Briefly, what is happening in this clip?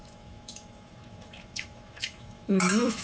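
Metal spoon and fork clicking against a stainless steel mixing bowl as noodle salad is handled: a handful of light, separate clicks.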